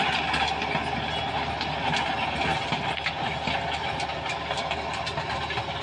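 John Deere tractor's diesel engine running steadily under load, powering a rear-mounted rotavator (rotary tiller) that churns through the dry soil.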